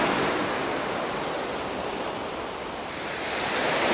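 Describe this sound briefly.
Small sea waves breaking and washing up a sandy beach.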